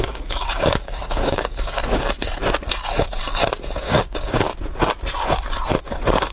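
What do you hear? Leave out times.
Hard ice being bitten and chewed close to the microphone: a dense, continuous run of sharp crunches and cracks.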